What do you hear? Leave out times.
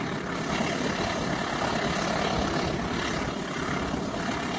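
A CC203 diesel-electric locomotive's engine running steadily under the even rumble and hiss of a moving train.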